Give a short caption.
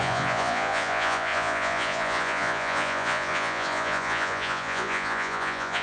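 A congregation applauding.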